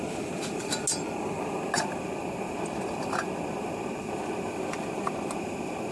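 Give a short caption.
A stainless steel camp pot and lid clink and rattle as the nesting cookset is taken apart.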